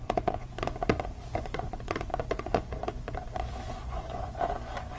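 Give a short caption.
Long fingernails tapping and scratching on the cardboard sleeve of an eyeshadow palette, in quick, irregular clicks.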